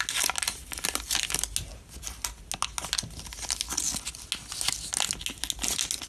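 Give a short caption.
Plastic wrapper of a 2016-17 Parkhurst hockey card pack crinkling and tearing as it is opened by hand.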